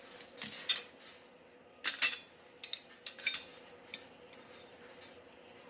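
Metal clinking against metal: a handful of sharp, ringing clinks about one, two and three and a half seconds in, over a steady hum.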